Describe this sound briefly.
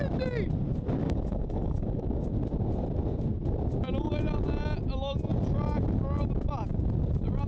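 Strong gale-force wind buffeting the microphone: a loud, continuous low rumble that never lets up, with a man's voice partly heard over it.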